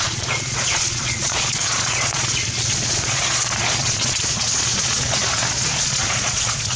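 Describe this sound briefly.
Macaque footsteps crunching and rustling through dry fallen leaves.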